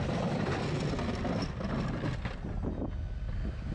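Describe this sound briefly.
Ford F-250 pickup with a Fisher snowplow pushing deep snow, its engine running under a constant low rumble and the blade scraping and shoving snow across the pavement. The noise swells and falls in several long surges as the truck makes its passes.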